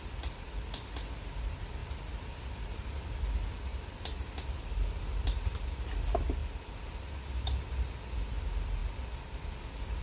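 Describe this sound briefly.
Computer mouse clicking, about ten faint single clicks scattered at uneven intervals over a low hum.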